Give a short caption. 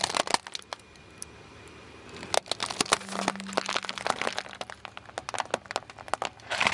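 A car tyre rolling over and crushing small plastic objects such as bead necklaces and toys, giving repeated bursts of cracking and crackling, one crush after another with short pauses between.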